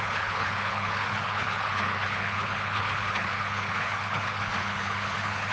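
Ford 8830 tractor's six-cylinder diesel running steadily under load, pulling a New Holland BB940 large square baler as it picks up hay, with a few faint clicks from the baler mixed into the drone.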